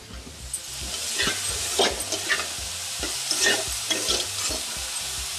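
Chopped chickpea greens (chana saag) frying in a metal kadai while a metal spatula stirs and scrapes them across the pan; the sizzle builds about half a second in, with repeated short scrapes over it.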